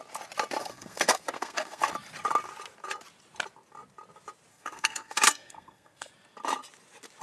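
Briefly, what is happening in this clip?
Metal camping cookware being unpacked and handled: repeated clinks, knocks and short rings as pot, lid and parts touch, with rustling of a stuff sack.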